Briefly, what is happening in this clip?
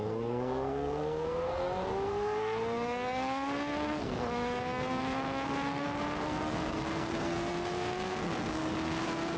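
Honda CBR1000RR's inline-four engine accelerating hard from the rider's seat, over rushing wind: the revs climb steeply.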